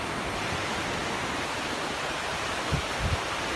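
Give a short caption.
Flood-swollen, muddy river in spate rushing steadily: a continuous even rush of turbulent water.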